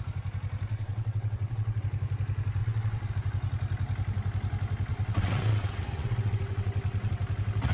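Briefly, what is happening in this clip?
A 2020 Yamaha R25's parallel-twin engine running through its stock exhaust.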